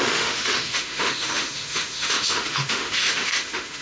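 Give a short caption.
A deck of Dixit cards shuffled by hand: a rapid, irregular run of card clicks and flicks.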